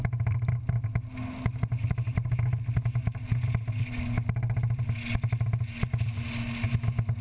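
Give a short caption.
Engine of an open off-road buggy running under way on a sand track.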